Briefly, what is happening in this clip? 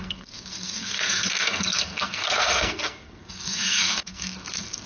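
Crusted limescale being scraped and broken off a water heater's heating element by hand, brittle flakes crunching and clattering down in irregular bursts.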